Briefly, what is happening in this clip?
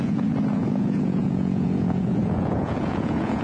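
Motorcycle engine running and revving as the bike is ridden past.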